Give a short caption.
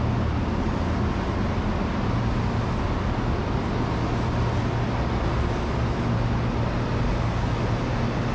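Steady loud rumble of electric commuter trains and traffic at a busy rail station.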